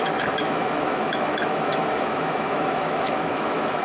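A few light, irregular clicks of metal multimeter probe tips touching and shifting against a voltage reference circuit board, over a steady faint hiss.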